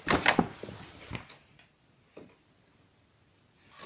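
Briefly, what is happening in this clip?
Paper shopping bag crackling and rustling as a cat pounces and thrashes under it, with soft knocks against the floor.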